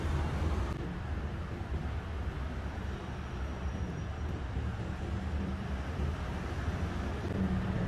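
Steady low drone of running machinery: an even, constant hum with no distinct knocks or clicks.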